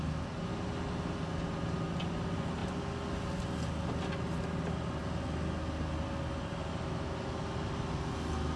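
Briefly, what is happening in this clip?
Cat 304 mini excavator's diesel engine running steadily under work, its low note swelling and easing as the arm digs and swings.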